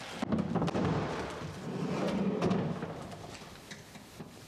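Pull-out trash-can cabinet drawer rolling along its runners: a few clicks about half a second in, then a rumbling slide that fades away.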